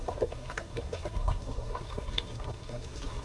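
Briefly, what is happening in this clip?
A man drinking water from a plastic bottle: faint gulps and swallows with small clicks, over a steady low hum.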